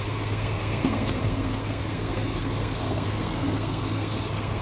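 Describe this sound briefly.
Water from an outdoor tap running into a plastic mop bucket, over the steady hum of an idling vehicle engine.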